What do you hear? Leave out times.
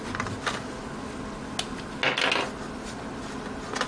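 Irregular clicks, taps and short scrapes of small tools and plastic parts being handled on a tabletop, over a steady low hiss.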